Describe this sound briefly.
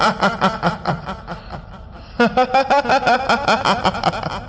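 Kuntilanak ghost laughter, a high-pitched cackling 'hihihi' in quick repeated bursts, coming in several long runs over a steady low drone.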